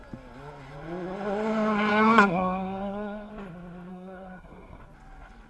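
Rally car engine at full throttle, its note climbing for about two seconds and at its loudest around two and a half seconds in. It then drops sharply and holds a lower note for about two more seconds before fading.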